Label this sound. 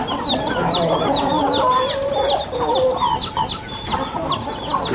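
chicken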